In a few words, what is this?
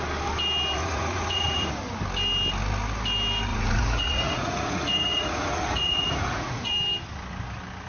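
backhoe loader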